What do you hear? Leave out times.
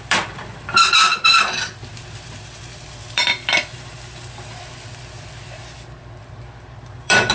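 Butter and egg sizzling softly in a nonstick frying pan, with chopsticks clicking and clinking against the pan.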